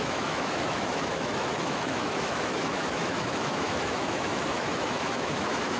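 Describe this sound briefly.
Fast-flowing river rushing over rocks and riffles: a steady, unbroken sound of running water.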